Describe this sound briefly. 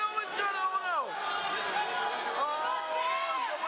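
Crowd of spectators talking and shouting to the wrestlers.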